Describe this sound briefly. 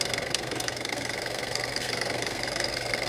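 An engine running steadily at idle, with a fast, fine ticking through it.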